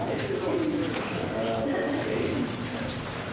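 Soft, wavering voice sounds with no clear words, quieter than the talk around them.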